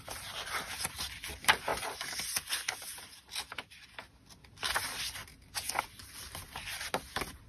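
Paper and card rustling, with irregular soft clicks and scrapes, as the pages and folded flaps of a handmade paper junk journal are turned and handled.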